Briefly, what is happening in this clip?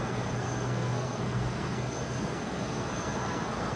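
Jet airliner engines running steadily, with a faint high whine.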